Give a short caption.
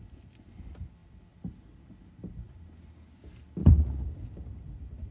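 Fireworks shells bursting.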